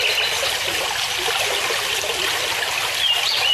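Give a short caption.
Small forest stream trickling and rippling steadily.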